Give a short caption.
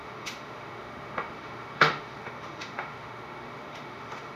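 Scattered light clicks and taps, about ten in all, from a strand of silver beads being handled against plastic craft trays.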